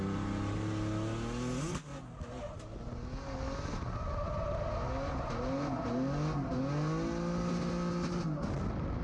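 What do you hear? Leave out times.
Drift car's engine heard from inside the cockpit, revving hard and held at high rpm through slides. The revs fall and climb again several times.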